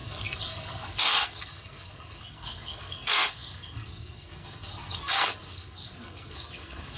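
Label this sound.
shovel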